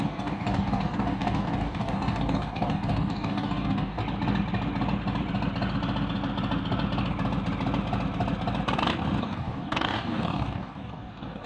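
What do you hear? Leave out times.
Harley-Davidson Sport Glide's Milwaukee-Eight 107 V-twin idling steadily through TAB Performance slip-on mufflers.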